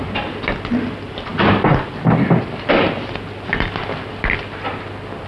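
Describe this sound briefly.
Light clicks and knocks, spaced irregularly over a faint room hum: small objects being handled.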